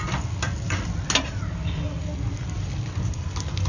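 Steel spoon clicking and scraping against a hot griddle (tawa) while gram-flour batter is spread over a roti, with a faint sizzle of the oiled pan underneath. A few sharp clicks, the loudest about a second in.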